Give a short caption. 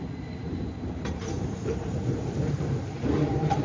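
Keihan 800 series train passing close on street-running track, its rumble growing steadily louder as it approaches.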